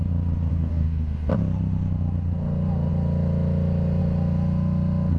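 Yamaha R7's 689 cc parallel-twin engine running through a Yoshimura AT2 full exhaust system while the bike is ridden at a steady pace. There is a sharp click about one and a half seconds in, and the engine note shifts slightly near the end.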